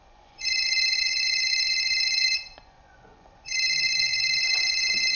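Mobile phone ringing with a bell-like telephone ringtone: two rings, each about two seconds long, with about a second's pause between them.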